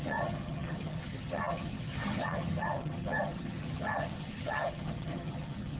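Dog barking repeatedly: about nine short barks at an uneven pace, some in quick pairs.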